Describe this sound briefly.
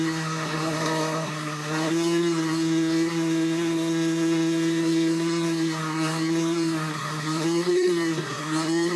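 Countertop blender running without a break, blending a thick paste.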